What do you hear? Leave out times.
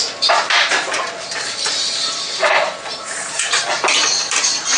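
Irregular knocks, clatter and scraping of rough-sawn wooden boards being lifted, shifted and laid against one another on a table.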